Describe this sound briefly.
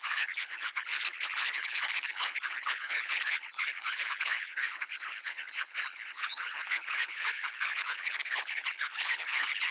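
A flock of mallards calling all at once: many overlapping quacks and chatter with no let-up.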